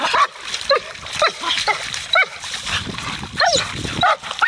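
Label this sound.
dog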